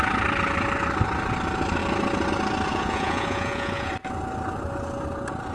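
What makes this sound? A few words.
level crossing alarm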